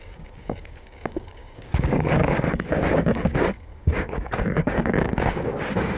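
Dry straw and twigs rustling and crackling, starting suddenly about two seconds in, with a sharp knock about four seconds in.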